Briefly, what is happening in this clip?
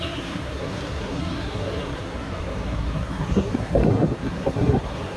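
Steady rumble of city street traffic, with vehicle engines running below.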